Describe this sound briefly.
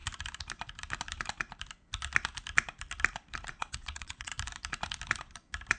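Typing on mechanical keyboards in turn: a Tofu 60% with lubed Gateron Black Ink switches and modded stabilizers, and a Keychron Q2 with Gateron Pro Brown switches and stock stabilizers given extra lube.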